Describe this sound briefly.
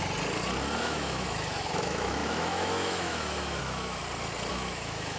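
Yamaha Fazzio Hybrid scooter's single-cylinder engine idling steadily through its standard exhaust.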